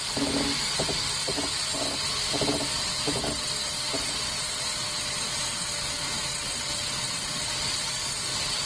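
Steady mechanical noise of construction-site machinery. A few short pitched sounds recur in the first four seconds.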